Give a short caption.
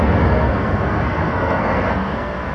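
Steady road traffic noise from passing vehicles, swelling and fading as they go by.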